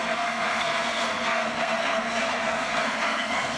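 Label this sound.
steam locomotive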